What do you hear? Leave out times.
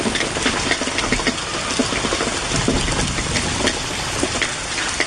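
Heavy tropical rain pouring steadily, a dense hiss full of close drop ticks.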